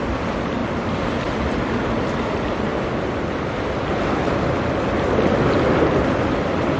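Steady wash of wind and water, with no distinct engine note, swelling slightly about five and a half seconds in.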